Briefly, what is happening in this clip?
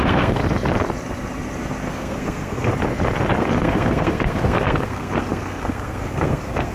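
Wind rushing and buffeting over the microphone of a moving motorcycle, with the engine running underneath.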